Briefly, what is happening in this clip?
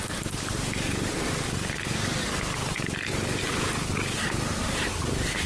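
A cat purring faintly and steadily while being scratched under the chin, with a few faint soft ticks over it.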